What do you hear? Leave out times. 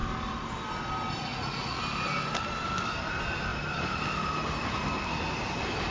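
A siren wailing.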